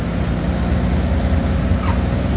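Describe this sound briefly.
Steady low engine hum.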